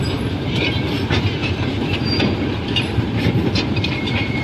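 Small museum toy train running on its small-gauge track, heard from on board: a steady rumble with irregular clicks of the wheels over the rails.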